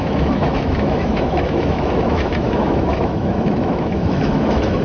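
Passenger train running at speed, heard from inside a carriage: a steady rumble of wheels on the rails with occasional faint clicks.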